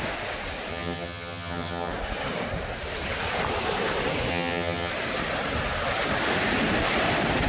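Sea surf breaking and washing up a sandy beach, a steady rush that swells louder in the second half, with wind buffeting the microphone in low thumps near the end.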